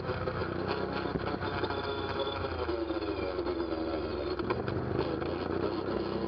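ATV engine running under way, its pitch easing down through the middle as the revs drop, with scattered knocks and rattles.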